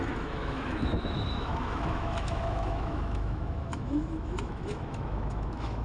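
Wind rushing over the microphone of a moving electric scooter, mixed with city traffic passing close by, with sharp clicks now and then.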